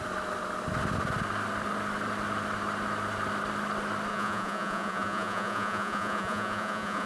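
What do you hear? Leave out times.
Small boat's outboard motor running steadily under way, with water rushing along the hull.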